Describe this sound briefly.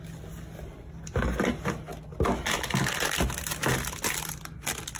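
Plastic packaging bags crinkling as hands handle bagged accessories.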